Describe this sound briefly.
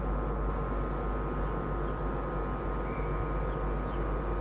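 Steady hum and low rumble from trains standing at a station platform, the nearest a stationary Hitachi Azuma high-speed unit, with a few constant whining tones over the drone.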